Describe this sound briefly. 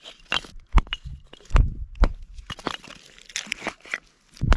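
Camp chore handling sounds in quick succession: a run of sharp snaps and knocks.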